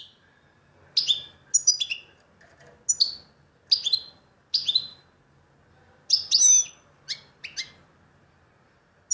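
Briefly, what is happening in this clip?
Caged finch singing: short chirps and brief phrases.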